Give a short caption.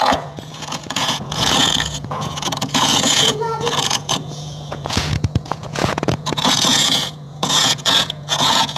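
Metal spoon scraping frost off the inside of a deep freezer.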